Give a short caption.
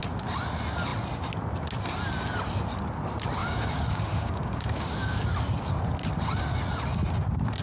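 Powered Ekso robotic leg exoskeleton walking.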